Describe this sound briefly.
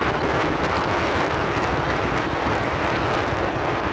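Wind rushing on the microphone.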